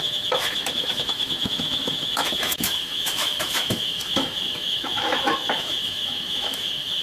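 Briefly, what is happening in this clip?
Small steel parts clicking and tapping by hand as a throttle linkage rod and its return spring are fitted into an aluminium clamp block on the firewall. The clicks are irregular and sharp.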